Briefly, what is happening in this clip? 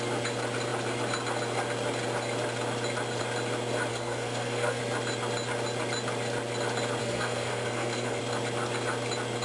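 Logan metal lathe running steadily while a parting tool cuts a relief groove in the spinning workpiece: a constant machine hum with a fine, even cutting rasp.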